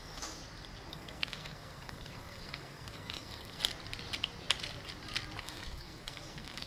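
Cats crunching dry kibble from a plastic tray: irregular sharp crunches and clicks, with a brief louder sound right at the start.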